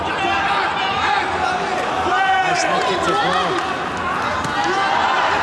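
Voices shouting and chattering in an arena crowd during a Muay Thai fight.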